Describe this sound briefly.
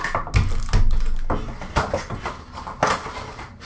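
Cardboard hobby box and foil card packs being handled: irregular clicks, taps and rustling as the box is opened and the packs are pulled out and set down on a glass counter.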